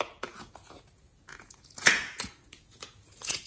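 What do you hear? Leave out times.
Slime and soft clay squished out of plastic molds and stretched by hand: irregular sticky clicks, crackles and tearing pops.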